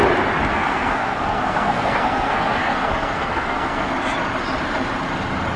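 Scion FR-S's FA20 flat-four engine running at low speed as the car is driven down off a trailer's ramps, a steady sound with no sharp knocks. A steady low hum comes in near the end.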